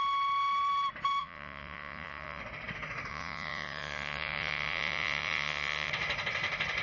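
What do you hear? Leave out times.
Oil-fired 3-inch-scale live steam locomotive running along the track with a continuous rumble.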